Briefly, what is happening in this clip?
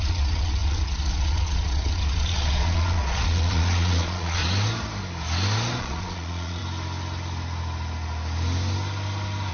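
Bedford 300 six-cylinder engine running on an open exhaust with no silencer, on its first start after a rebuild that followed a failed number 6 exhaust valve.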